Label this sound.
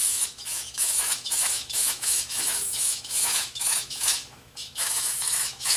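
spray can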